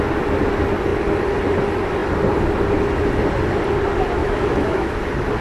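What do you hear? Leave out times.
Rubber-tyred automated metro train running, heard from inside the car: a steady rumble of the tyres and running gear with a steady motor whine.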